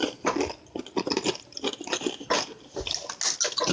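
Doritos tortilla chips being crunched and chewed close to the microphone: irregular crackly bites, with a few louder crunches near the end.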